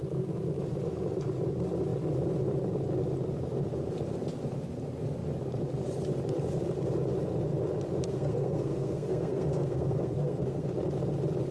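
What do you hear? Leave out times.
Steady low rumbling drone, like a running engine.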